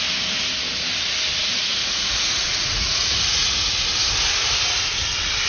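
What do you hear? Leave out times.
Steam locomotive D3 639, a 4-6-0, blowing off steam in a loud, sustained hiss that pulses unevenly.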